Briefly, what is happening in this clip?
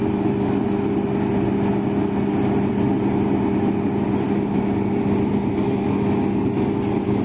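Heavy diesel engines of a Vögele asphalt paver and the dump truck feeding it, running at a steady, unchanging speed with a constant hum.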